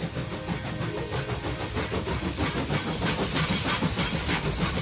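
Steam-hauled passenger train running on the rails: a steady rumble with a fast clatter of wheels, and a short burst of hiss about three and a half seconds in.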